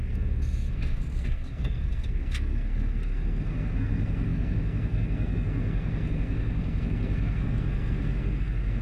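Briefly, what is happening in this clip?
Deutz DX 4.70 tractor's air-cooled diesel engine running steadily, heard from inside the cab.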